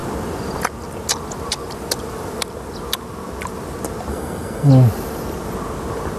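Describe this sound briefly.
Honeybees buzzing steadily around open honeycomb, with a few brief falling hums from bees passing close.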